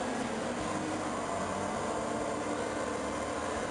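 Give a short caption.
Claas Lexion 540 combine harvester running, a steady machine drone with a held whine, growing slowly fainter as it drives away across the stubble.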